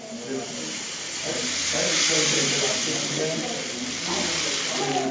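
Fine gold concentrate sliding off a folded sheet of paper onto a metal weighing pan: a steady sandy hiss that swells toward the middle and then eases.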